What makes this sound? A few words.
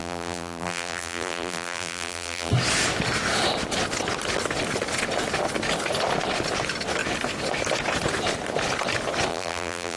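wire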